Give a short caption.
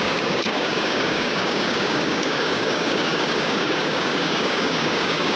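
Shallow creek rapids rushing steadily over rocks, the fast water running high.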